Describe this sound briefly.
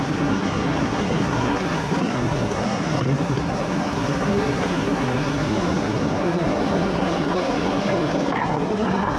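Water rushing steadily over a river weir beside the canoe.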